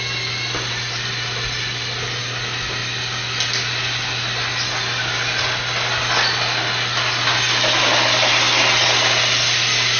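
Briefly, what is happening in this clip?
Many battery-powered Thomas & Friends toy trains running at once on plastic track.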